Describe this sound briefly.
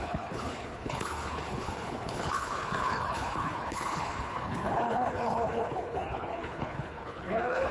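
Pickleball rally: a plastic pickleball popping off hard paddles and bouncing on a hardwood court, sharp hits at irregular intervals, echoing in a large hall, with players' voices in between.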